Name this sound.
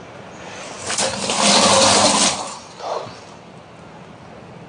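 rustling leaves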